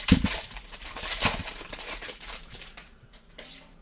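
A trading-card pack's plastic wrapper being torn open and crinkled by hand, with a low thud just after the start. The crinkling is loudest about one and a half seconds in and fades near the end as the cards come out.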